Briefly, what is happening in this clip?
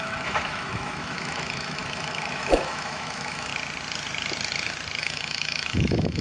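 Passenger train running away down the line, its wheel and rail noise fading steadily.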